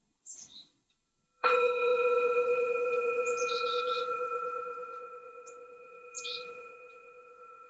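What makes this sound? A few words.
singing bowl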